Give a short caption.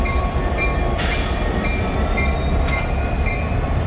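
Freight train rolling past with a steady heavy rumble and high, wavering wheel squeal, joined by a few short bursts of hiss.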